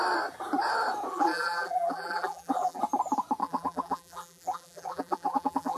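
White-breasted waterhen calling: loud croaking phrases repeated about every half second, changing about two and a half seconds in to a fast run of short croaks, roughly seven a second.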